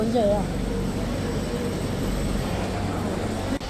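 A few spoken words, then a steady hiss and low hum of shop background noise that cuts off abruptly near the end.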